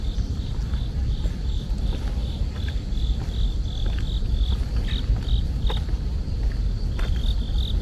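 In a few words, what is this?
cricket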